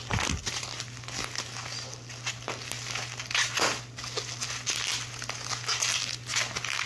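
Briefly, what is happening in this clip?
Toy packaging crinkling and tearing with irregular rustles and sharp clicks as a toy is worked out of its wrapping by hand, over a faint steady low hum.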